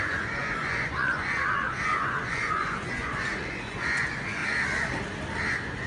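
A flock of crows cawing, many short harsh calls overlapping one after another, over a steady low hum of city traffic.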